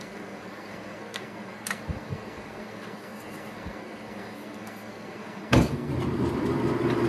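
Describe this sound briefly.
A few light knocks.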